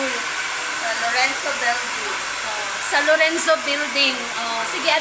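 Handheld hair dryer running steadily, a constant airy whoosh.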